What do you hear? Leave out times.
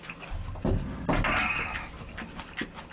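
Close-miked chewing and lip-smacking of a mouthful of food, a steady run of wet clicks broken by a few short slurps or breaths.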